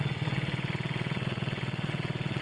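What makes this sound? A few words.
lawn mower engine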